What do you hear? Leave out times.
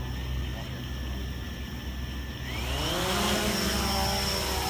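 Quadcopter drone's electric motors and propellers spinning at a steady pitch while it sits on the ground.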